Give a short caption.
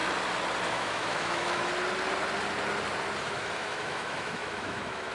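Kubota M6040SU tractor's diesel engine running steadily under load as it drives a rotary tiller through flooded paddy mud.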